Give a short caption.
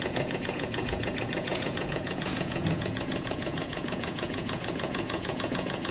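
Small model Stirling hot-air engine running steadily, giving a rapid, even mechanical ticking.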